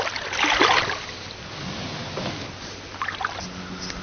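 Water sloshing and scuffing as a folding solar panel is handled in a small canoe. About three and a half seconds in, a steady low electric hum starts, typical of a small DC trolling motor running.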